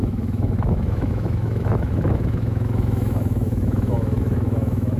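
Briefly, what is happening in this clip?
Quad (ATV) engine running steadily while riding, with occasional knocks and rattles over the rough trail.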